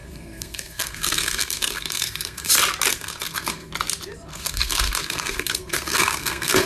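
A Prizm football card pack's foil wrapper being torn open and crinkled in the hands as the cards are worked out, a dense crackling that starts about half a second in, with one sharper crackle near the end.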